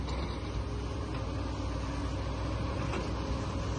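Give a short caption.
Steady engine-like drone of a working remote-controlled construction machine.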